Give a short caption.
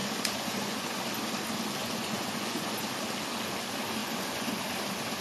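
Shallow stream rushing out of a culvert pipe and splashing steadily over a low rocky drop.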